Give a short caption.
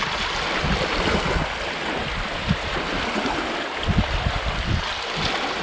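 Small waves lapping on a stony lake shore, with wind buffeting the microphone in irregular gusts.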